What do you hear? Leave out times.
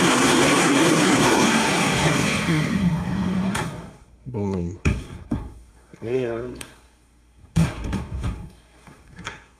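Countertop blender running steadily at full speed, grinding soaked sesame seeds and water into sesame milk.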